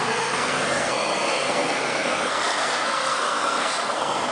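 Handheld kitchen gas torch burning with a steady hiss, its flame scorching a thin smear of doenjang paste on the bottom of a cast-iron pot.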